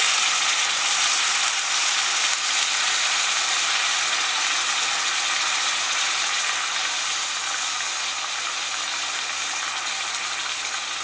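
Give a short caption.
A few faint clicks and one sharp tap.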